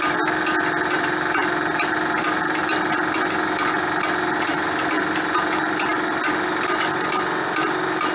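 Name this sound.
level crossing bell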